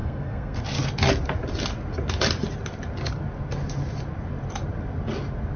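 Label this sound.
clicks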